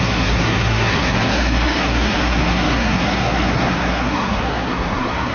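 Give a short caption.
Steady hum of road traffic on a busy city road, rising and falling as vehicles pass.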